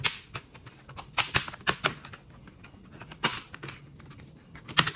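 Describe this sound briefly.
The plastic snap clips of an ASUS X502C laptop's top case popping loose one after another as the palmrest is pried up with a plastic pry tool: a run of sharp, irregular clicks, some much louder than others.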